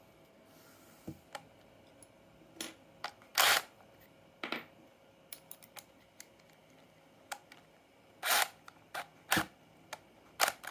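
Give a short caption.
Irregular sharp clicks and knocks of hand work with small parts and tools: a metal rod pushed into a plastic fan hub, and a cordless drill handled, its keyless chuck twisted to grip a bit. The drill is not run.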